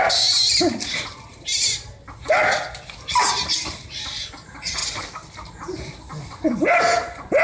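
Dog barking and snarling aggressively in short bursts, about seven loud barks grouped near the start and near the end, as it attacks a cornered hurón (mongoose) in the undergrowth.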